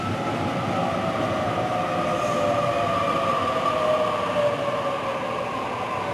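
Sydney Trains Waratah double-deck electric train running past along the platform: rumble of the cars with a whine from the traction equipment in two tones that slowly fall in pitch, as the train slows.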